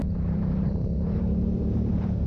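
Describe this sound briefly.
Motorcycle engine pulling hard through the gears: its pitch climbs steeply, drops at each gear change and climbs again, over and over.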